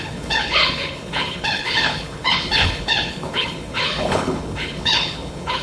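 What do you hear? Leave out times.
Gouldian finches calling.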